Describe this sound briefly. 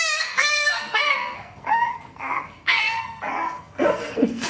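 Dogs whining and yipping in a string of high, wavering cries.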